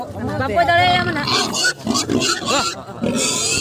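A large pig squealing while several people hold it down, two loud cries, the second one longer, with men's voices around it.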